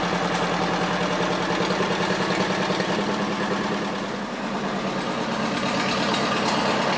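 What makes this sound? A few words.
tractor engine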